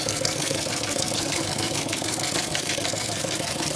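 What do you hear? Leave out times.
Chain-stitch embroidery machine running continuously at a fast, even stitching rhythm as it sews a chain-stitch pattern into cloth.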